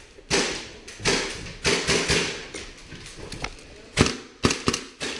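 A series of irregular sharp knocks and thuds, about eight of them, each with a short ring-out, the loudest about three and a half seconds in.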